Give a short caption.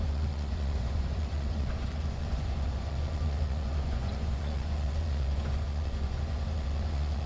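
Scania N94UB single-decker bus under way, heard from inside the saloon: the rear-mounted 9-litre five-cylinder diesel gives a steady low drone over road noise.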